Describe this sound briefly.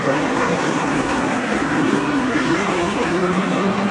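Modified race cars running laps on a short oval track, their engines at racing speed making a steady, dense drone.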